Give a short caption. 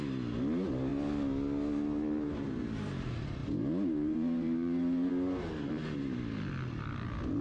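Dirt bike engine heard from the rider's onboard camera while lapping a motocross track under hard throttle.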